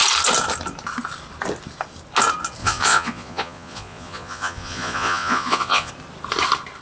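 Dry dog kibble rattling out of a metal scoop into a stainless steel bowl, then a few separate sharp metallic clinks and the rustle and clicks of a peel-off can lid being pulled back and wet food tipped into the bowl.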